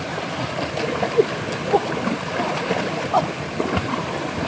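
Shallow rocky stream trickling and gurgling steadily, with many small plinks and a few brief small splashes.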